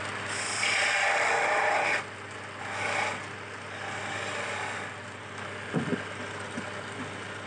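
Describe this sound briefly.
Homemade electric wood lathe turning a teak chess piece. A few clicks.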